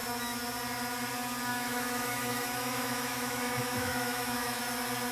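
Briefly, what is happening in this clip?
ZLRC SG906 Pro quadcopter, loaded with a GoPro, its propellers and motors whining steadily in flight.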